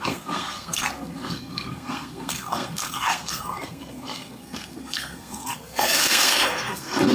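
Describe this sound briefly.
Close-miked biting and chewing of a slab of freezer frost.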